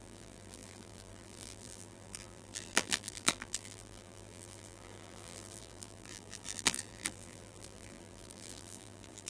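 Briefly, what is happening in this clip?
Steel ball bearings being picked out of an Emotator 1200 rotator's greasy bearing race with a metal pick and dropping into a plastic tub: scattered sharp clicks and clinks, a few at a time.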